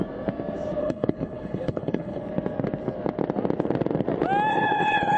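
Aerial fireworks exploding in rapid cracks and bangs over a crowd. About four seconds in, a loud, long, steady high note starts up from the crowd and becomes the loudest sound.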